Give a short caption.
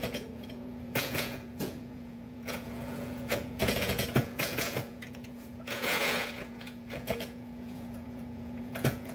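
Typewriter keys struck in quick runs of sharp clicks, broken by short pauses, over a steady low hum.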